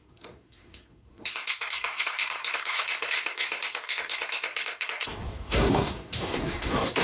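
Aerosol spray-paint can being shaken hard, its mixing ball rattling in quick sharp clicks that start about one and a half seconds in and keep going.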